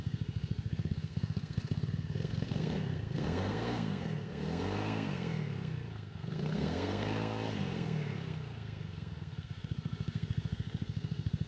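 GY6 four-stroke single-cylinder scooter engine in a Honda Ruckus running at idle with its CVT belt and pulleys uncovered. The throttle is blipped three times in the middle, the revs rising and falling each time, before it settles back to a steady idle.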